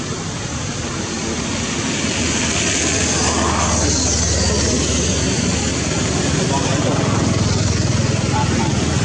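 A low engine hum that swells about three seconds in and again near the end, under a steady hiss.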